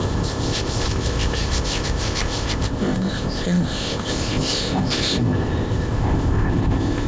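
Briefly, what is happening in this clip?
A carbon fishing pole being shipped back while a hooked fish is played: its sections slide and rub with a rasping noise.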